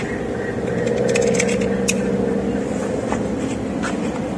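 Light clicks and scrapes from hands handling a small tripod's phone clamp, with one sharper click about two seconds in, over a faint hum that swells briefly in the middle.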